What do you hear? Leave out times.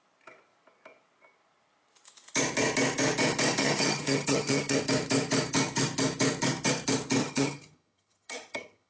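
Hand tools working on a Stgw. 57 steel trigger housing held in a vise during disassembly.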